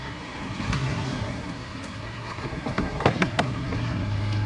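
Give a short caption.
Toyota FJ Cruiser's 4.0-litre V6 engine working under load on a steep dirt climb.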